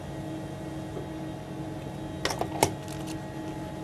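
Steady mechanical hum of the International Space Station's cabin equipment, with a few light clicks and rattles about two and a half seconds in.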